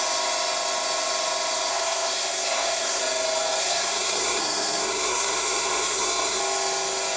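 Daewoo Puma 6G CNC lathe spindle started and spinning with no workpiece at about 1400 rpm: a steady mechanical whine of several tones that comes up right at the start and then holds even.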